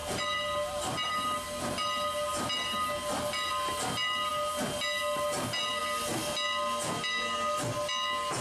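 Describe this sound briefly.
A steam locomotive standing at the platform, hissing steam with several steady tones held throughout.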